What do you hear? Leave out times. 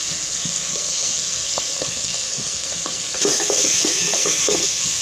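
Sliced onions sizzling in hot olive oil in an aluminium pot.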